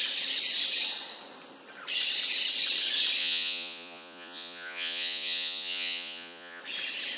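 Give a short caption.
Outdoor nature soundscape: a steady high-pitched insect drone.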